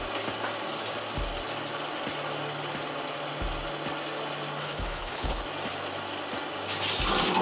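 Homemade alcohol stoves burning under cooking pots: a steady hiss with a low hum and a few dull bumps. The sound grows louder and rougher for about a second and a half near the end.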